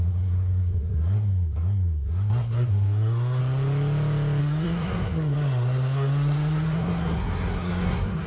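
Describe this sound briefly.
Triumph Spitfire's four-cylinder engine running hard during an autocross run.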